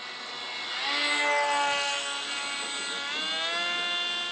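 Electric RC foam jet's 2400kv brushless motor and 4.75-inch pusher propeller whining in flight. It swells loudest about a second in, then the pitch climbs again about three seconds in.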